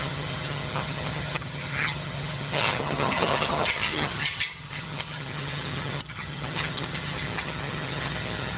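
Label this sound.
truck engine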